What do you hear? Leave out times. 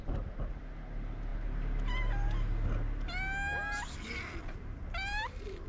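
Hungry stray cats meowing for food.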